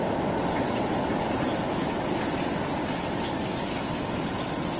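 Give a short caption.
Omnisphere 2 rain-texture patch built from field-recorded night rain, layered with a processed copy of the rain, a Juno-60 sub and noise. It gives a dense, dull hiss of rain with most of its weight in the low mids and a darkened top.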